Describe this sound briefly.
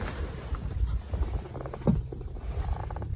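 Knocks, scuffs and splashy handling noise of a freshly caught walleye being handled in a canoe.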